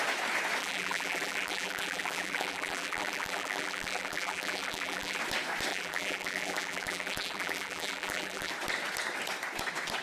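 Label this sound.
applause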